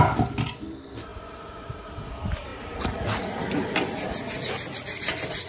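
A loud knock just after the start, then quick rhythmic scraping strokes of a wire brush, several a second, from about halfway through.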